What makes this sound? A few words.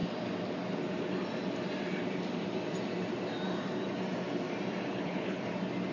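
machine hum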